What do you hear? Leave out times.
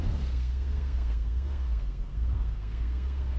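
Mitsubishi L300 Delica 4WD van crawling along a rough dirt and grass track: the engine running with a steady deep rumble, and the tyres and body working over the ruts.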